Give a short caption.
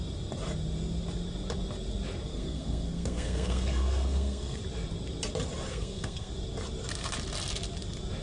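Cooking at the stove: a metal ladle stirs and scrapes in an aluminium pot of hot water as curry paste is dissolved.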